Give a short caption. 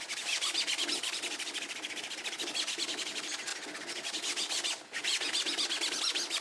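A Mr. Clean Magic Eraser pad scrubbing wet, cleaner-soaked textured boat-seat upholstery in rapid back-and-forth strokes: a rough, hissing rub that stops briefly a few times.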